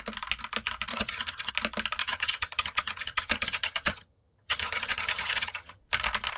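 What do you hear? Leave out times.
Lubed Cherry MX Black linear switches in a keyboard with a silicone plate dampener and bottom foam.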